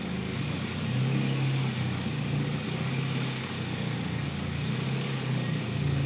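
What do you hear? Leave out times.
Swapped-in Hyundai 1.6-litre turbocharged four-cylinder engine in a 1995 Avante, running at low revs as the car creeps along under its own power.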